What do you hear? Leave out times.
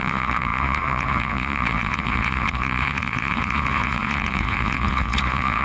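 Racing kart engine running at race pace, its pitch climbing as it accelerates and dropping off as it slows, over and over through the lap.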